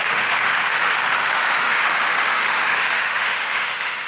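Audience applauding: a dense, steady patter of many hands clapping that fades away near the end.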